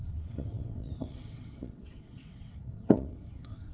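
A metal brake caliper bolt and its sleeve being handled on a wooden deck: a few light clicks, then one sharp knock about three seconds in as the bolt is set down upright on the wood.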